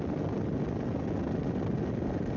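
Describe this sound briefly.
Steady rumble of a helicopter's engine and rotors heard from inside the cabin.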